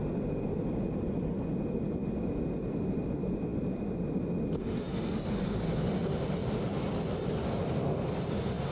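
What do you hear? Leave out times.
Sandblasting: compressed air and abrasive grit blasting from a hand-held nozzle against a steel boat hull, a loud steady rushing noise.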